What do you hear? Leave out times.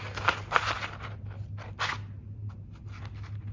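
Paper pages of a printed instruction booklet being handled and turned, in irregular clusters of rustling and crackling with quiet gaps between them. A steady low hum runs underneath.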